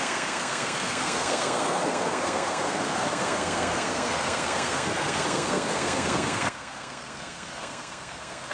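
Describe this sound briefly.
Water rushing and splashing as a Range Rover Sport wades through a flooded stream.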